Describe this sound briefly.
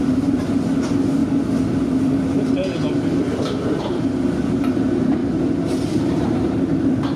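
Steady, loud roar of a commercial gas wok range and its kitchen extraction, with a few sharp metal clanks from the wok and ladle.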